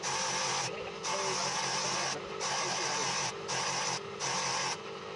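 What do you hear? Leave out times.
Motor-driven grinding wheel running with a steady hum while a steel knife blade is pressed against it in repeated strokes, each a loud grinding hiss of steel on the abrasive wheel.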